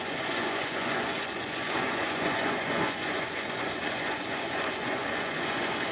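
Low-pressure oxyacetylene torch (DHC 2000 Cobra) burning with a steady hiss. Its fine, low flame is heating a snapped steel bolt stuck in an aluminum starter housing, to expand it and break the bolt free.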